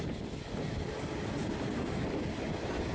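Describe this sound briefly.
Passenger train running along the track, heard from a coach window: a steady rumble of wheels on rails with a faint clickety-clack.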